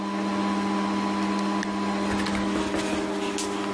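Cookworks microwave oven running, a steady hum, with a few faint ticks over it.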